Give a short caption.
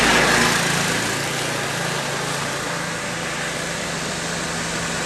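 Street traffic: about four cars pass by, each one swelling and fading, over a steady low engine hum.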